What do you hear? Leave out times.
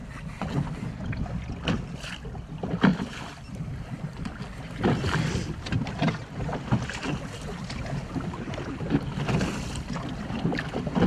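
Wind buffeting the microphone and water lapping against a small boat's hull, with scattered irregular knocks and clicks.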